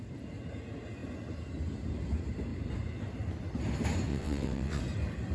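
A long CSX intermodal freight train rolling past at speed: the steady low rumble of its cars' wheels on the rails, with a few brief sharper rattles about four seconds in.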